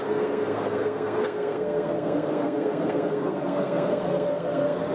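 Vacuum cleaner running steadily: a loud, even motor drone with a steady hum.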